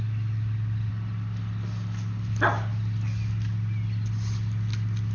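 A pug gives one short bark about two seconds in, over a steady low hum.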